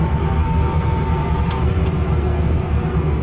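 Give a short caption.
Turbofan engines of a Cessna Citation business jet running during engine start, heard inside the cockpit as a steady low rumble and hum.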